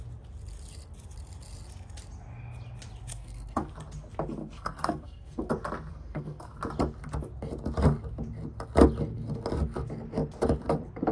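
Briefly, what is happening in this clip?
A series of irregular knocks and taps from hand work.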